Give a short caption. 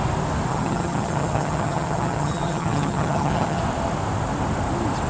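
Outdoor background of a steady high insect drone over a low rumble, with a few faint chirps and small ticks.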